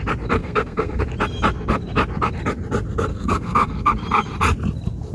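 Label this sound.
dog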